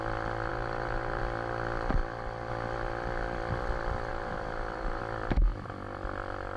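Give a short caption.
Dirt bike engine under way at speed, its note rising and falling with throttle and gear changes. Short knocks come through now and then.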